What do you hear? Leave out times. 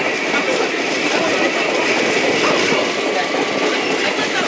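Passenger railroad cars rolling along the track, heard close up from the train: the wheels click over the rail joints under a steady rolling rumble.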